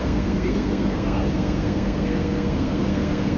University of Colorado Boulder, Regent Drive, Boulder, CO, USA - CU Boulder at night
Standing at the Dock on a rainy night
14 February 2013, ~05:00